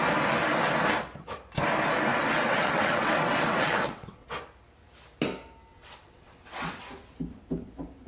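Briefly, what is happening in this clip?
A hand-held gas blowtorch flame hisses steadily against tarry underseal.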